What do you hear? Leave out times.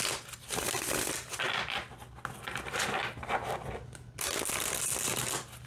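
A deck of glossy, laminated, gilt-edged tarot cards being shuffled.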